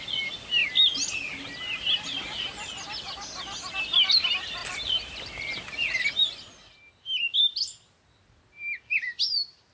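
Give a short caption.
A chorus of birds chirping and calling, with many short, quick notes overlapping.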